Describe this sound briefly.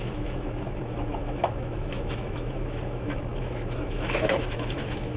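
Basset hound puppy eating dry kibble from a stainless steel bowl: faint scattered crunches and clinks over a steady low hum.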